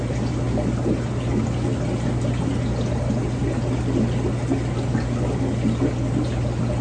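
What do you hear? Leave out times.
Aquarium filtration water running in an overflow tank: a steady pouring, trickling splash with a steady low hum underneath.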